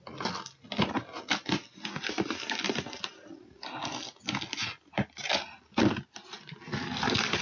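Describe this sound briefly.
A cardboard shipping box being pulled open and handled: irregular rustling and scraping of cardboard and packing, broken by a few sharp knocks.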